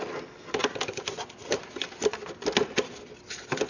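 Irregular plastic clicks, taps and scrapes of a coaxial speaker being pushed and wiggled by hand into a motorcycle fairing's speaker opening, where it is catching and stuck.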